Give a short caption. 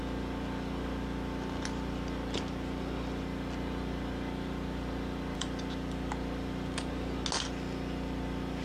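Steady low hum with a few light, scattered clicks and taps.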